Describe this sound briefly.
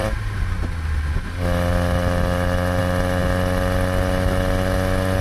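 Nissan Sunny B11 1.5 GL's four-cylinder engine heard at the exhaust while driving.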